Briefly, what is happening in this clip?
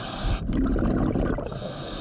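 Scuba diver breathing through a regulator underwater.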